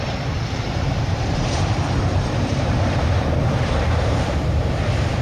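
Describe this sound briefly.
Embraer E190 twin-turbofan regional jet on its landing arrival.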